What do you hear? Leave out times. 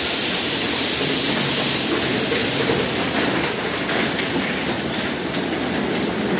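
Automatic tunnel car wash running: a steady mechanical rumble from the conveyor and the spinning red cloth washers, with scattered clacks.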